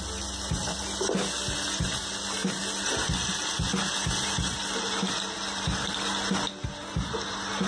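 Raw chicken pieces sizzling in hot oil in an aluminium pot as they are dropped in, with many soft knocks of pieces landing. The hiss eases a little about seven seconds in.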